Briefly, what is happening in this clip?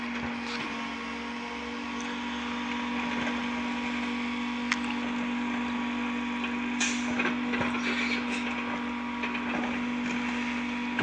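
A Heil 5000 rear-loader garbage truck working at the curb: a steady running hum from the truck while carts are banged against the hopper.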